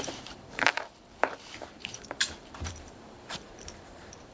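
An 11-week-old Yorkshire terrier–poodle puppy biting and gnawing at an ice cube: irregular sharp clicks and crunches, with about five louder ones.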